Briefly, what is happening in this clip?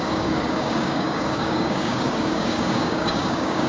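DB Class 362 diesel shunting locomotive running as it moves slowly along the track, coupled to a double-deck driving trailer. Its diesel engine gives a steady hum with a constant low tone.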